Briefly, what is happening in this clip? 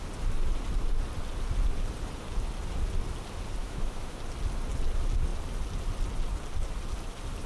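Thunderstorm: steady rain hiss with rolling thunder.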